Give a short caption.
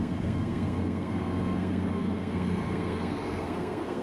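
GWR Hitachi Class 800/802 bi-mode train pulling out of the station under diesel power.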